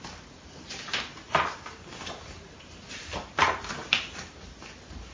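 Pages of a paperback picture book being turned by hand: a few short, soft paper rustles and flicks, about a second in and again around three to four seconds in, over quiet room tone.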